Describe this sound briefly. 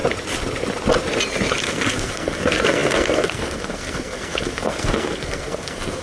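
Footsteps and the rustle of clothing and tactical gear close to a head-mounted camera, with scattered knocks and clicks.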